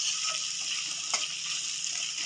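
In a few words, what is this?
frying onions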